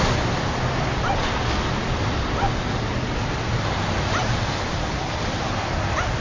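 Steady wind and water noise with a low hum underneath. Faint, short rising chirps come every second or two.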